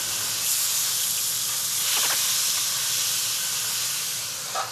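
Small whole fish pan-frying in oil with a steady sizzle while being turned over with a slotted spatula, with a couple of brief sharper sounds about two seconds in and near the end.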